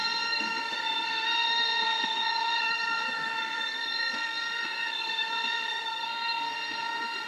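A single held drone tone with a stack of overtones, steady and unchanging, over a faint crackly noise bed.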